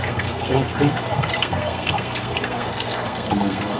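Aquarium water bubbling and trickling from an air-driven sponge filter, small bubbly clicks over a steady low hum.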